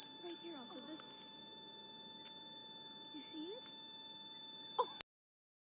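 Cicadas singing in a steady, high-pitched continuous drone that cuts off suddenly about five seconds in.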